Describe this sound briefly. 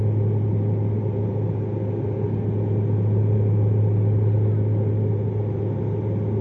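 Propeller aircraft in cruise heard from inside the cabin: the engine and propeller make a loud, steady drone with a strong deep hum.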